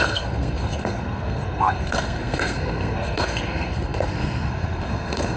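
Pickleball rally: about nine sharp pops of the plastic ball coming off paddles, and perhaps the court, spaced irregularly every half second to a second.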